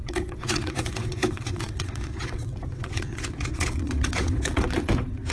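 Irregular light clicks and taps from handling stiff copper wires and a plastic light switch while the wires are bent into shape for its screw terminals.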